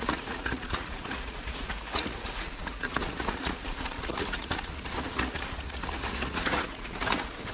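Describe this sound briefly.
E-mountain bike riding down a rough, rocky trail: tyres rolling and crunching over stones with a steady run of clicks and rattles from the bike, and wind rumbling on the camera microphone.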